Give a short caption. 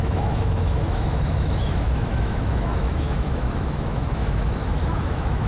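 Outdoor park ambience: a steady low rumble under a few faint, short bird chirps.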